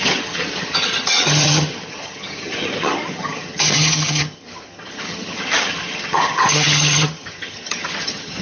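Electric arc welding: three short tack welds on a steel frame, each a crackling burst of about half a second with a low hum under it, about a second in, about three and a half seconds in, and again about six and a half seconds in.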